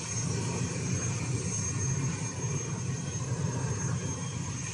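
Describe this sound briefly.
Twin-engine jet airliner on low approach: steady jet engine noise with a thin, steady high whine.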